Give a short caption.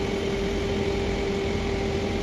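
A sliding table panel saw runs steadily with a constant motor hum.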